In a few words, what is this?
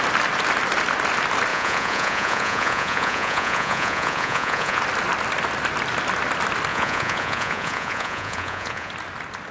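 audience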